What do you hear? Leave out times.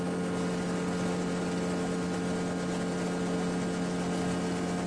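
Motorboat engine running at a steady cruising speed, heard from aboard the boat as a loud, even drone.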